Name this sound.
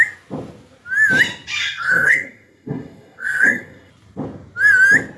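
parakeet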